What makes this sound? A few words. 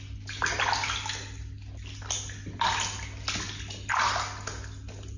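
bath water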